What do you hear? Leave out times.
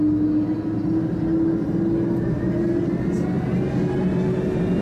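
Airbus A330 jet engines heard from inside the passenger cabin as they spool up for the takeoff roll.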